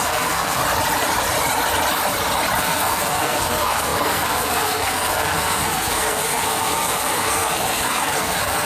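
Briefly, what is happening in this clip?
Steady rush of water cascading over rock ledges and into pools at a waterfall.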